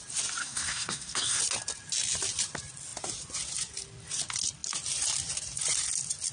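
Dry twigs and leaves rustling and crackling, with scattered small snaps and ticks.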